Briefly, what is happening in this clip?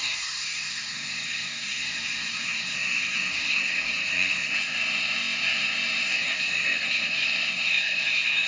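Electric vacuum pump running with a steady hum and hiss, pumping the air out of a bell jar.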